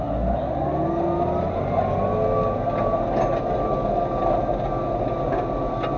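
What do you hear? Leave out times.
Massey Ferguson 3115 tractor engine running while working the field.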